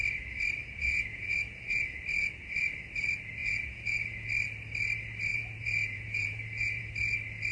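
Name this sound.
insect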